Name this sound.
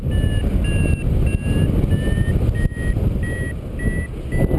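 variometer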